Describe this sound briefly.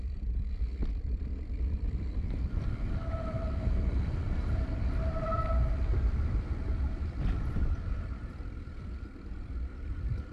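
Wind buffeting the microphone and the rumble of riding along a rough rural concrete road.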